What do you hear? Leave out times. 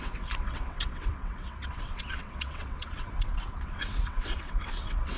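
Close-up chewing of a mouthful of stir-fried green pepper and tofu skin: irregular crisp, clicking crunches.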